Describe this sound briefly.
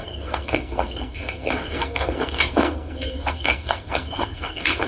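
Close-miked eating by hand: fingers tearing chicken leg meat and mixing rice and curry on a plate, with chewing and lip smacks. These come as scattered soft clicks and smacks over a faint steady low hum.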